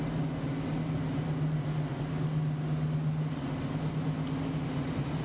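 Engine of a Jeep-drawn cave tour tram running steadily, heard from aboard the tram as it moves: a constant low hum over an even rumble.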